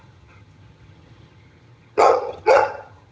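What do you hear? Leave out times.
Golden retriever barking: ten short barks in four quick bursts of two or three.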